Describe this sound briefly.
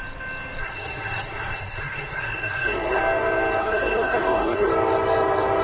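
Norfolk Southern GE AC44C6M diesel locomotive sounding its horn.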